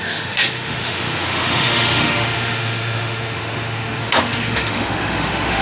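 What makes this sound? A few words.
hammer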